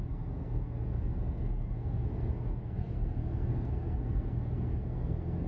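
Vehicle driving on a road: steady engine drone and road rumble heard from inside the cab.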